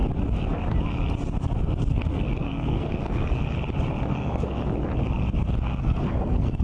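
Boeing-Stearman Model 75 biplane's radial engine droning steadily in flight, with wind rumbling on the microphone.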